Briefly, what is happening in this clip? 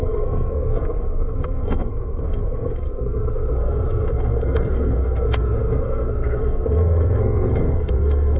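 Honda Africa Twin CRF1000 DCT's parallel-twin engine running steadily on an off-road mountain track.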